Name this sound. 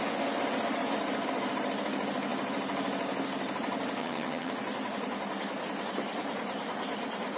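sawmill engine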